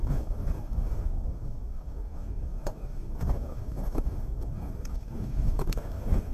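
Strong wind buffeting the microphone: a heavy low rumble that surges and eases with the gusts, with a few short knocks in the middle.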